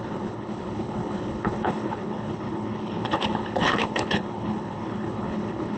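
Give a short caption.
Clicks and taps of a flameless electric lighter's casing being handled and taken apart on a wooden table.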